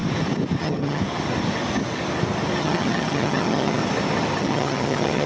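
Boeing 747-400's four GE CF6-80C2 turbofan engines at climb power as the jet climbs away after takeoff: a loud, steady, rumbling roar.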